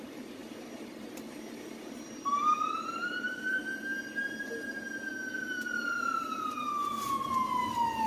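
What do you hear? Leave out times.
Fire truck siren wailing, heard from inside the cab over the engine and road rumble.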